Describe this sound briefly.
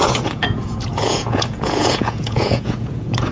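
A person chewing with repeated crunching bites, faint and close, while eating a bowl of bún with roast pork.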